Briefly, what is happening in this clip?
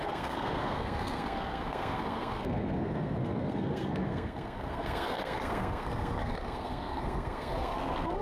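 Steady rolling rumble of inline skate wheels on asphalt, with wind buffeting the microphone.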